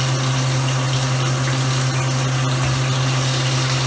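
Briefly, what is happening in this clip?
Hot oil sizzling in a frying pan on an old stove: a steady hiss that eases slightly over time, over a steady low hum.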